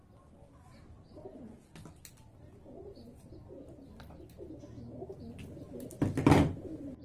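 Pigeons cooing softly in the background, with a few faint clicks as pliers work a cable and one louder, brief noisy sound near the end.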